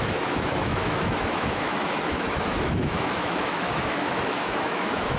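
Steady rush of river water, with gusts of wind buffeting the microphone.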